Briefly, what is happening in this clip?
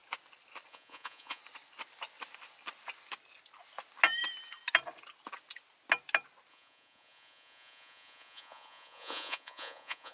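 Light clicks, taps and clinks of small hard objects being handled, a few with a short metallic ring.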